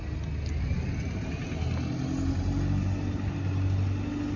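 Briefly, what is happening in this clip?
A motor vehicle's engine running close by: a low steady rumble.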